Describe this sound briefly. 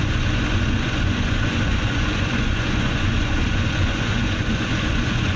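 Steady drone of a Cessna 172's piston engine and airflow in flight, heard inside the cockpit, unchanging throughout.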